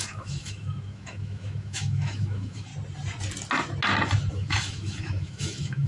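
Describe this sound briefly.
Crisp lettuce leaves rustling and crackling as they are handled and torn on a wooden chopping board, with scattered light clicks.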